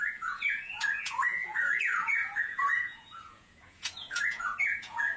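White-rumped shamas (murai batu) calling: a burst of quick, sharp chirping notes with clicks mixed in lasts about three seconds, then after a short pause a second, shorter burst follows.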